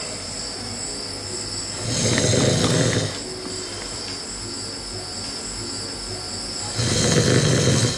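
A man snoring in his sleep: two long snores about five seconds apart, the first about two seconds in and the second near the end.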